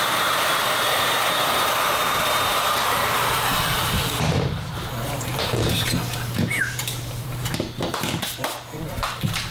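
Handheld heat gun blowing steadily, then dying away about three and a half seconds in as it is switched off. After that, scattered light knocks and taps of handling on the workbench.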